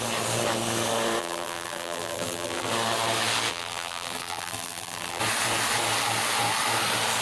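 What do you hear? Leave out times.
A machine's motor running steadily with a constant low hum.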